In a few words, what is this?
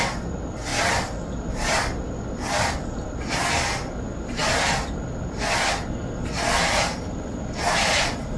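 dog brushing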